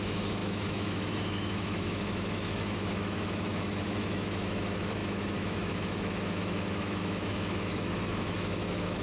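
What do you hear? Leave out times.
Wood-Mizer LT70 portable band sawmill running steadily, its engine humming without a break while the band blade saws through a cedar log.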